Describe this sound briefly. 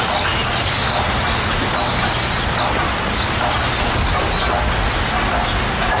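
Animal and bird sounds: many short irregular calls.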